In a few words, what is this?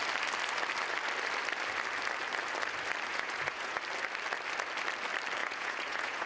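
audience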